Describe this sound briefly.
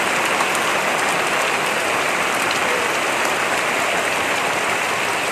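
Steady rain falling on a garden: an even, unbroken hiss that holds at the same level throughout.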